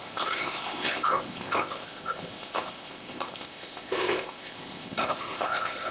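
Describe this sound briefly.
Bitter gourd slices sizzling in hot oil in a metal kadhai. Over the sizzle, a perforated metal skimmer scrapes and clinks irregularly against the pan as the slices are lifted out.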